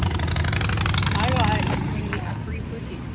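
Low rumble of a passing motor vehicle, loudest at the start and fading away over about three seconds.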